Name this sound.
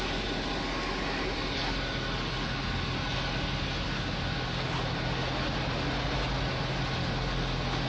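car engine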